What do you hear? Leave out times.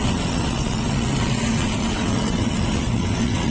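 A tricycle's motorcycle engine running steadily while the rider travels in the sidecar, with road and wind noise under a constant engine hum.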